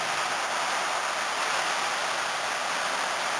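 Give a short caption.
Heavy tropical rain pouring down in a steady, loud hiss on foliage and roofs, with the wind thrashing the trees.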